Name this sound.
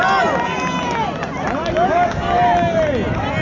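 crowd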